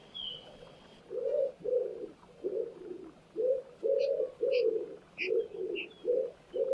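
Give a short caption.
A pigeon cooing.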